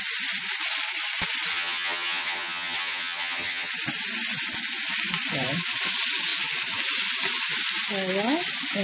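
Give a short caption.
Thin seasoned ribeye steaks sizzling steadily on a hot, oiled grill pan as they sear.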